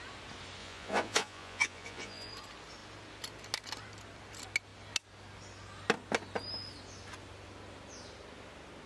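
Sharp clicks and light knocks from handling pour-over coffee gear, a paper filter in a folding dripper over a steel mug, in clusters about a second and a half, three and a half, and six seconds in. Steady outdoor background with a couple of short high bird chirps.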